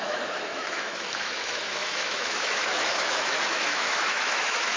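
Studio audience applauding after a punchline: a dense, steady clapping that builds up and then holds level.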